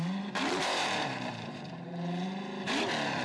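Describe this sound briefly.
Mazzanti Evantra's V8 engine, with the car standing still.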